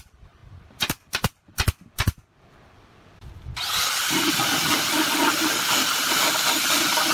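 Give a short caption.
A nail gun firing about a dozen shots in two quick runs into pine boards.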